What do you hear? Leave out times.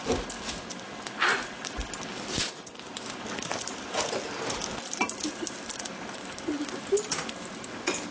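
Egg-battered chiles rellenos frying in oil in a pan.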